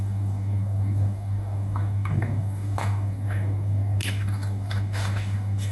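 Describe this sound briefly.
Small clicks and scrapes from the tail cap and threaded body of a Nitecore MH20 flashlight being handled.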